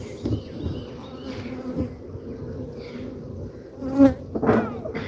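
Honeybees buzzing around their hive, a steady hum, with a louder buzz rising and falling in pitch about four seconds in as bees fly close by.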